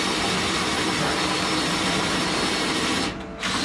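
A motor running steadily with a whirring hiss. It drops out briefly about three seconds in, then carries on.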